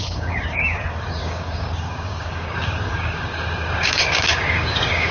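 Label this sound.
birds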